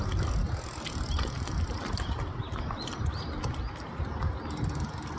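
A BMX bike ridden slowly on asphalt, with scattered irregular clicks from the bike and its freewheel, over a steady low outdoor rumble.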